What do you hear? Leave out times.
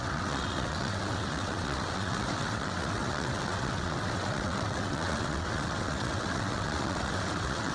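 Typhoon-force wind and driving rain: a loud, steady rushing roar that does not let up.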